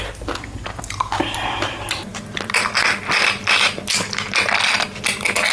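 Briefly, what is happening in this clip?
Close-miked sipping and slurping through a straw from a small juice carton.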